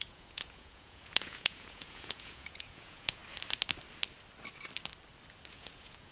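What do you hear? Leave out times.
Small fire of split Douglas fir kindling crackling: irregular sharp pops and snaps, some much louder than others, with a couple of stretches of soft hiss.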